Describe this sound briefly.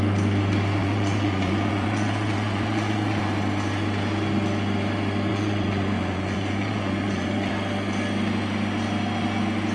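A steady low hum.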